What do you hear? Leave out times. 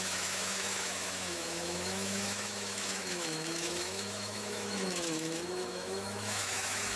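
Upright bagless vacuum cleaner running on carpet as it is pushed back and forth.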